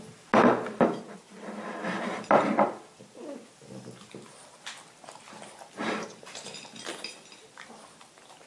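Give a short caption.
A French bulldog eating from a dish, with quieter eating noises between sharp knocks.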